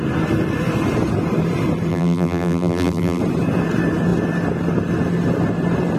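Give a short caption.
Bus engine running at speed with steady road and wind noise heard from inside the moving bus.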